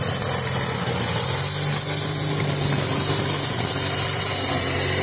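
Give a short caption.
Honda four-stroke petrol brushcutter running with a nylon line head cutting grass: the engine note rises and dips repeatedly as it cuts, over a constant high hiss of the line whipping through the grass.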